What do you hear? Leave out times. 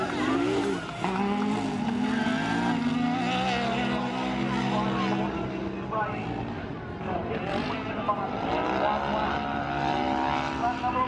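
UTV race car engines revving hard over a dirt track, the pitch climbing and dropping again and again as the cars accelerate and lift off the throttle.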